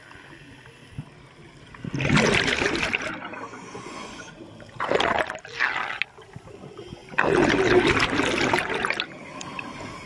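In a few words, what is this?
scuba bubbles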